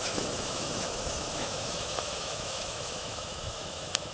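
Chopped onions sizzling in oil in a pot over a wood fire: a steady hiss with a few small pops, and one sharp pop about four seconds in.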